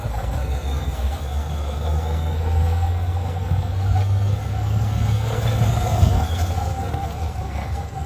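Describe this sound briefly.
4x4 RC car's electric motor and gears whining as it is driven fast over grass, over a steady low rumble.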